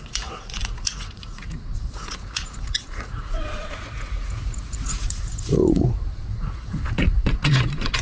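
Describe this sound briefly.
Socket ratchet wrench clicking as bolts on the seat bracket are tightened.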